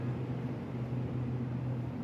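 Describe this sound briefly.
TEMU2000 Puyuma tilting electric multiple unit pulling out of the station and running past, a steady low hum with faint whining tones that glide slowly in pitch as it gathers speed.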